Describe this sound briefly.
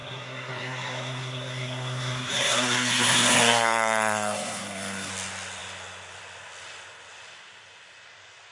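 Air Tractor AT-802 crop-duster's single turboprop engine and propeller as the plane flies low past.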